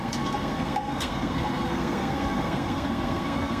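Laboratory overhead stirrer running steadily, its motor humming as the shaft mixes latex paint in a stainless steel container. A few short clicks in the first second and a half.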